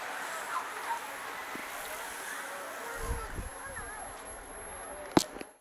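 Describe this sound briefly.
Roadside spectators chattering and calling out while a bunch of racing cyclists rides past.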